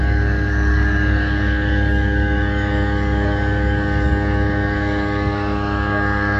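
A steady engine drone: a low rumble under a rich stack of steady pitched tones, swelling slightly near the end.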